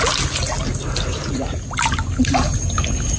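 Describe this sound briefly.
Shallow creek water trickling and dripping as someone moves through it groping by hand for freshwater prawns.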